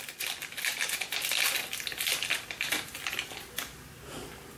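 Small clear plastic wrapper crinkling and crackling as fingers work it open: a quick, irregular run of sharp little crackles that thins out near the end.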